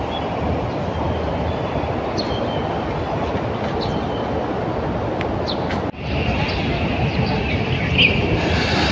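Steady low outdoor rumble, with a few short, high bird chirps over it; the sound dips out briefly a little after halfway.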